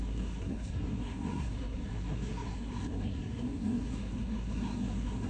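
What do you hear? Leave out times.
Radio-controlled scale CAT 336D excavator working, its motors giving a steady loud drone over a low rumble, with a hum that swells in stretches and a few faint clicks.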